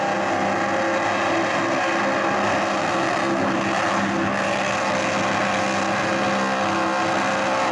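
Supercharged car engine held at high revs through a burnout, over the noise of spinning, smoking tyres. Near the end the revs dip briefly and climb back up.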